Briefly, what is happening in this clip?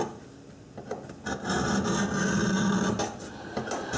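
A metal scriber scratching layout lines into the base of a round metal pan along a steel rule, in short scraping strokes.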